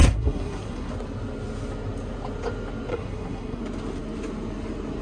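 Fendt 724 Vario tractor's six-cylinder diesel engine idling steadily, heard from inside the cab, with one sharp knock just after the start and a few faint clicks.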